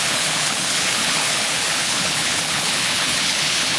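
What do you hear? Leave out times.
Torrential thunderstorm rain pouring down, a loud, steady, dense hiss.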